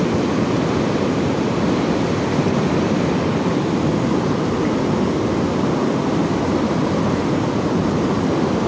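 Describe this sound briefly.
Steady rushing sound of running water.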